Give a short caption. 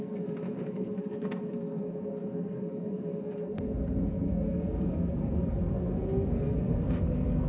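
Airbus A320neo jet engines heard from the cabin, first running at low thrust with a steady whine.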